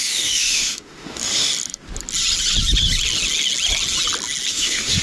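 Fly reel's ratchet drag whirring while a hooked, hard-fighting trout is played. It runs as a whine that rises and falls in pitch for about a second, breaks off briefly, then goes on as a rougher whir with a few low knocks.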